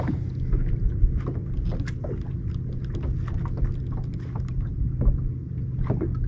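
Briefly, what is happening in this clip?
Steady low hum of a boat's electric trolling motor holding position.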